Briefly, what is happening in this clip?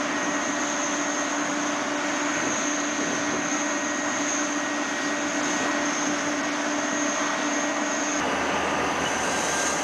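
An airport crash fire truck's engine and fire pump running hard while its turrets spray water: a loud steady roar with a high whine.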